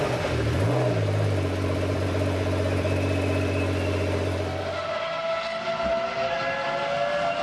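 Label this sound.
race car engine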